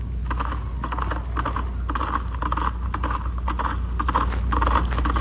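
Clip-clop of horse hooves at a walk: a steady train of light hoofbeats, about three to four a second.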